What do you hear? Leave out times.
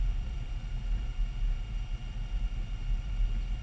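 Motorcycle engine running while riding, heard with heavy wind noise on the onboard microphone.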